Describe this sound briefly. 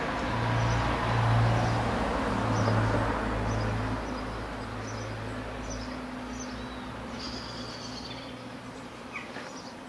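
Small birds chirping: repeated short, high calls over a steady low hum.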